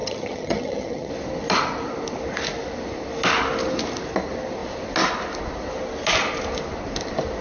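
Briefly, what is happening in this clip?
Bark River Bravo Crusader knife chopping into a dry, dead branch.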